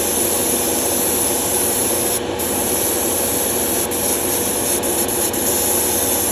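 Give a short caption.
Airbrush spraying paint onto a crankbait lure body through a comb stencil: a steady hiss over a low hum, the hiss pausing briefly a few times as the trigger is let off.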